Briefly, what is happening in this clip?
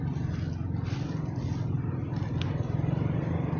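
A low, steady motor-like hum with scattered dry crackles and scrapes over it.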